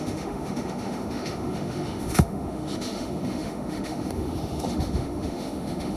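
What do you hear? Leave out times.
Marker pen writing on paper, a faint steady scratching as the words are drawn out, with a couple of sharp small clicks along the way.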